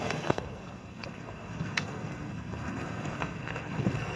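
Steady outdoor hiss of wind and sea, with a few sharp knocks: a loud one about half a second in, another at about two seconds, and fainter ones near the end.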